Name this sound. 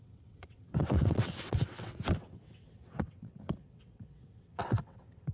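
bird feeding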